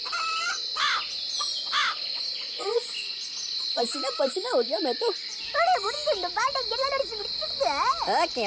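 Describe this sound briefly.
Crickets chirping steadily, with chickens crowing and clucking over them.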